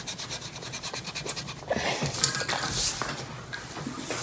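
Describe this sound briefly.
Graphite pencil scratching on paper in rapid back-and-forth strokes, as in shading or scribbling.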